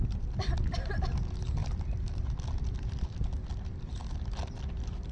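Plastic candy wrappers crinkling in the hands as sour candies are unwrapped, in clusters of short crackles, densest about a second in and again near the end, over a steady low rumble.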